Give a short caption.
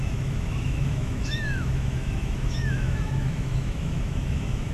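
Kitten meowing repeatedly: about eight short, high-pitched meows, each falling in pitch.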